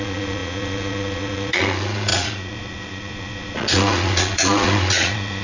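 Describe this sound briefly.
Metal parts clanking as they are handled and set up in a bench vice, one piece ringing briefly.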